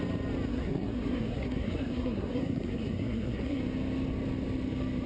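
ATV (quad bike) engine running at a steady pitch while riding, heard close up from the rider's helmet camera.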